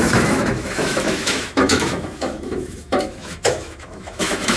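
A metal rod being pulled back out through the car's sheet-metal body cavity, scraping and rattling in a run of irregular scrapes, loudest at the start.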